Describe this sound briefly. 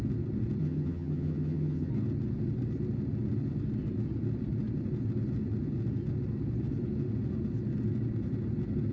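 Steady cabin noise inside an Airbus A330-300 airliner descending towards landing: the engines and the air rushing past the fuselage make a low, even rumble with no change.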